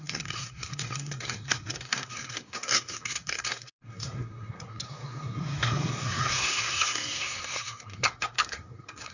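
Metallized plastic snack packet crinkling and crackling as it is handled, with a denser stretch of rustling from about four and a half seconds in, when a hand presses and rubs across it.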